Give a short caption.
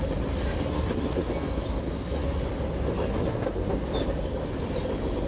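Empty covered hopper cars of a freight train rolling past at close range: steel wheels running on the rails with a steady, loud rolling noise.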